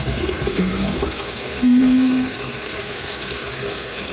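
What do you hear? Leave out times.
Water running steadily from a sink tap while a dried face mask is washed off.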